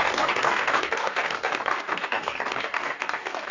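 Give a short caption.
Audience applauding.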